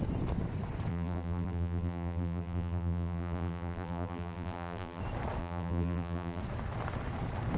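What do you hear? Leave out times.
A vehicle driving over a rough, rocky dirt track: a steady low rumble of engine and tyres with many small knocks and rattles from the stones, and wind on the microphone.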